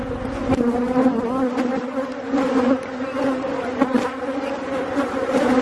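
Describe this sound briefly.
Honeybees from an opened hive buzzing loudly in a dense, wavering hum. They are cranky, agitated by a nectar dearth while the hive is worked without smoke.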